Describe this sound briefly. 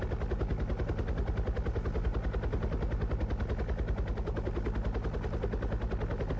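Quadcopter drone's motors and propellers running steadily: an even, fast-fluttering hum with a low pitched tone, unchanging throughout.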